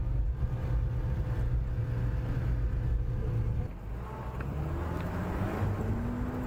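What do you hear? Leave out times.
Engine and gravel road noise of an old off-road vehicle heard inside its cabin, running steadily.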